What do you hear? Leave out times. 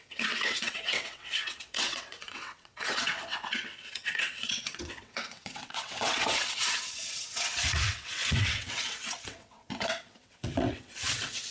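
Cardboard box packaging being opened and handled: irregular rustling and scraping as the selfie stick is slid out of its box.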